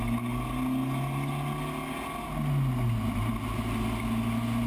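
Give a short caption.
Spec Racer Ford race car engine running loud and steady under throttle.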